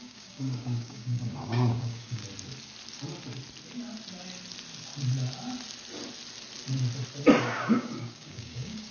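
Minced-meat patties sizzling in their own fat on a raclette grill plate, a steady frying hiss. A short louder sound stands out about seven seconds in.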